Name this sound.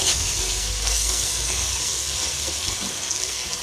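frying food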